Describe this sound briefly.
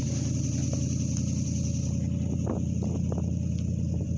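1955 Buick Special's V8 idling steadily. A few sharp knocks and clicks sound over it.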